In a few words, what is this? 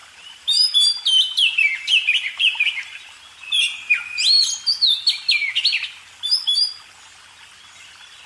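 bird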